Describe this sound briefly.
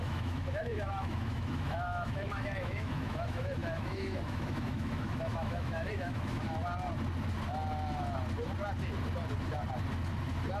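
Steady low rumble of military vehicle engines as a column of tactical vehicles drives past, with a voice talking indistinctly over it.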